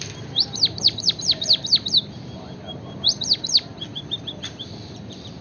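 White-headed munia calling: a rapid series of about seven sharp, high chirps, a short group of three, then a run of softer quick notes.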